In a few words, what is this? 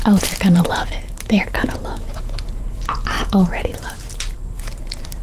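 woman's voice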